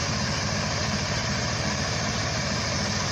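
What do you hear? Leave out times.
Mini crawler-track rice combine harvester running steadily as it cuts and threshes standing rice: an even, unchanging engine and machinery drone.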